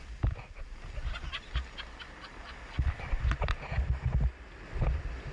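Sea surf washing among rocks under gusts of wind rumbling on the microphone, with scattered sharp knocks and clicks.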